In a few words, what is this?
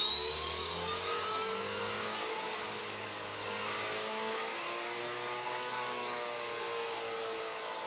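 turbine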